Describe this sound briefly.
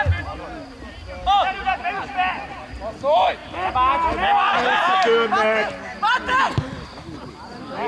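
Several voices shouting and calling out across an outdoor football pitch during play, in short bursts that overlap and rise and fall.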